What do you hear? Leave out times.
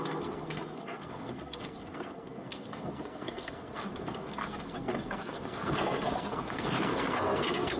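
Off-road 4x4's engine running at low speed as it descends a rutted, overgrown green lane, with frequent knocks, rattles and scrapes from the body and vegetation as it bumps over the track.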